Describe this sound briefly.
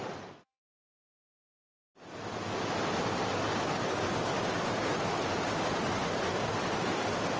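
Shallow mountain stream rushing steadily over rocks, a constant hiss of running water.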